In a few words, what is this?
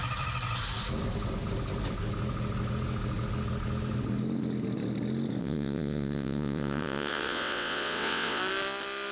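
race car engine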